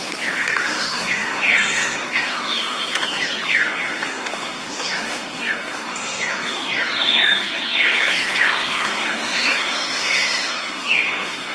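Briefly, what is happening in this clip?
Birds chirping: many short, falling chirps overlapping one another, over a steady outdoor background.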